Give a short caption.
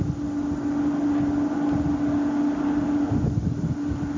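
A ship's machinery drone: one steady humming tone over low rumbling noise that swells and fades irregularly, with wind buffeting the microphone.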